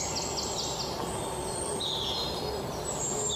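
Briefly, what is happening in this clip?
Birds chirping and calling in short, high, repeated trills over a faint steady background hiss.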